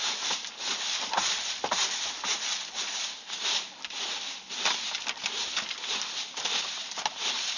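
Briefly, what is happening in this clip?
A broom on a long bamboo pole brushing and scraping along the underside of a dry grass-thatched roof and its bamboo rafters, making a dense crackling rustle of dry straw.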